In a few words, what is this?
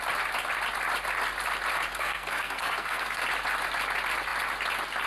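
audience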